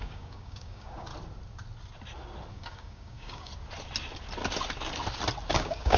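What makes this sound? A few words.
footsteps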